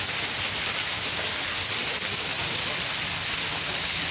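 Pond fountain splashing, a steady rain-like hiss of falling water.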